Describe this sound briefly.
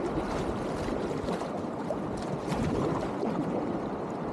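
River water rushing and splashing around a packraft as it runs shallow rocky riffles.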